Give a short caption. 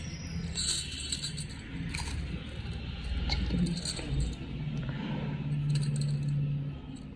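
Glass bangles clinking against each other now and then as they are handled, a scatter of light, short clinks.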